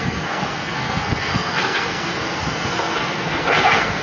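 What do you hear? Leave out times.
Kintetsu 5200-series and 1230-series electric train running through a station without stopping.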